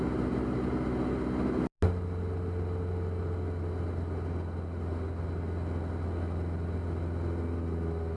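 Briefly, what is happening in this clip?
Steady drone of a Diamond DA40's engine and propeller in cruise, heard from inside the cockpit.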